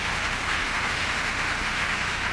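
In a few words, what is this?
applause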